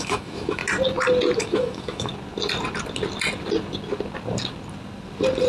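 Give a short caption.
A person chewing soft bread with fried egg close to a clip-on microphone.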